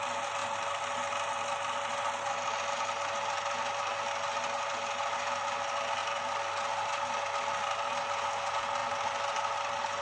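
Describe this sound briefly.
MKS-140 electric noodle-making machine running steadily, its motor turning the cutting rollers as dough is pushed through and cut into noodle strands.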